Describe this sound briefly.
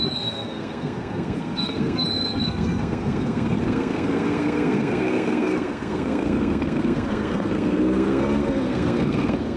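Heavy vehicle engines running at a worksite.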